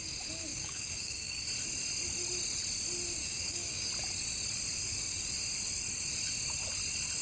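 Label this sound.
frogs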